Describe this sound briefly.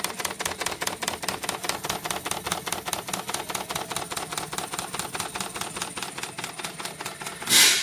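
Engine of a 7.5-inch gauge live-steam model Shay locomotive running on a test stand.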